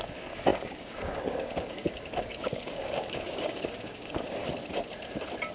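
Footsteps on a dirt trail and the rattle of mountain bikes being pushed uphill: uneven knocks and clicks with no steady rhythm.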